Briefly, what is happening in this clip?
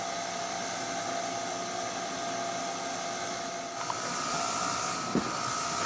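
Uncovered 1965 Sony CV-2000 reel-to-reel videotape recorder running in playback: a steady mechanical whine from its motor and spinning video head drum.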